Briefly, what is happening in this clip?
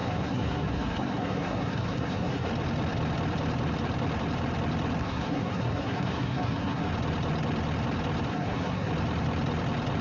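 Scania R580's DC16 V8 diesel engine idling steadily, heard up close in the open engine bay.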